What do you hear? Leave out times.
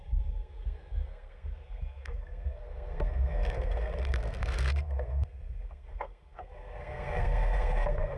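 A shellfish dredge being towed over a sandy seabed, heard underwater.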